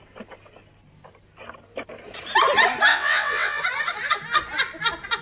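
A low steady hum with a few soft knocks, then from about two and a half seconds in, loud, continuous laughter.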